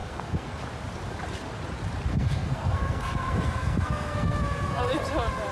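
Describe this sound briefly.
Street noise: wind on the microphone and a low traffic rumble.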